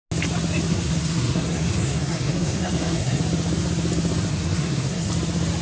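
Half a second of silence at an edit cut, then steady outdoor background noise with a constant low hum.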